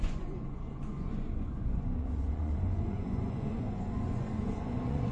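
Diesel engine of a Higer KLQ6129GQ2 city bus heard from inside the cabin, pulling away and accelerating, its deep rumble growing stronger about two seconds in. A sharp knock sounds just after the start.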